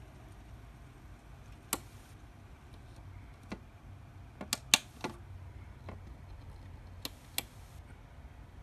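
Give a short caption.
Brass HO-scale Union Pacific FEF-3 4-8-4 model and its seven-axle tender rolling along the track with a low steady rumble, the wheels clicking sharply over the rail joints. About eight irregular clicks.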